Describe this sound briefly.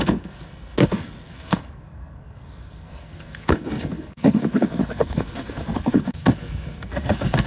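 Unboxing of a cardboard football-boot box: sharp taps and knocks of hands on the box and lid.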